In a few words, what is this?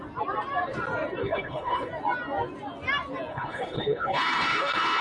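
scoreboard horn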